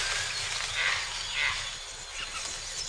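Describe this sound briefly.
Wild animal calls in a tropical forest.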